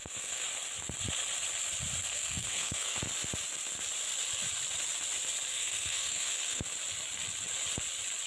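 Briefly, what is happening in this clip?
Cubed eggplant going into hot mustard oil in a steel wok.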